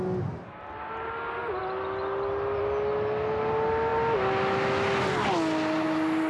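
Porsche 911 GT3 RS's naturally aspirated 4.0-litre flat-six accelerating hard. The engine note climbs in pitch and drops sharply at gear changes about two, four and a half and nearly five and a half seconds in.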